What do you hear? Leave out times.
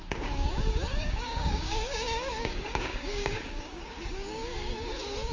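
Several radio-controlled model racing cars running around the track together, their motors whining and rising and falling in pitch as they accelerate and brake. A few sharp knocks are heard along the way, and wind rumbles on the microphone.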